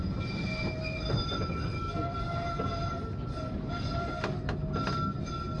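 NZH Blauwe Tram museum tram set A327+B303, heard from inside the car, with its wheels squealing on the rails in a curve: several steady high tones that fade in and out over a constant low running rumble. A few sharp clicks come from the track in the second half.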